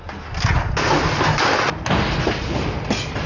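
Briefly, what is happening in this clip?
Scrap steel being thrown from a pickup bed onto a scrap pile: sheet-metal appliance panels, conduit and cable clattering and crashing in a continuous run of impacts.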